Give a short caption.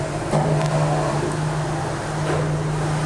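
Steady mechanical hum, with a few sharp metal clinks of a ladle against a stainless steel pot as stewed lamb and sauce are ladled out.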